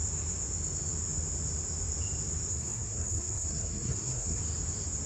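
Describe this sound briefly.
Crickets trilling steadily at a high pitch, an unbroken night chorus over a low, steady rumble.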